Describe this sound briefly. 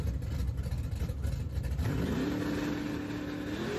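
Chevrolet ZZ632 big-block V8 in an old Chevy pickup, a loud deep rumble close by at the starting line.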